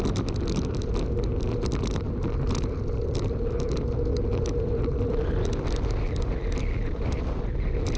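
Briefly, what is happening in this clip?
Wind rushing over the microphone of a bicycle-mounted camera on a fast road descent: a loud, steady rush with a constant hum, peppered with small clicks and rattles.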